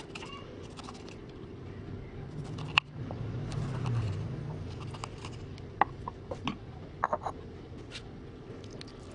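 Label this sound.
cleaver chopping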